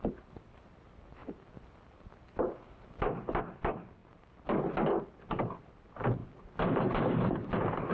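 Cupboard doors and kitchenware knocking and clattering. There are a few separate sharp knocks at first, then they come closer together, and from about seven seconds in there is a dense, continuous clatter.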